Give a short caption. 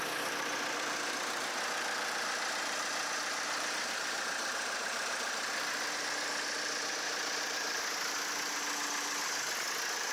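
Ahlmann AZ10 wheel loader's diesel engine idling steadily.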